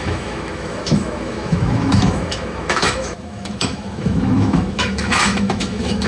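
A run of short knocks and clatters, like objects being handled and set down, over a steady low background hum.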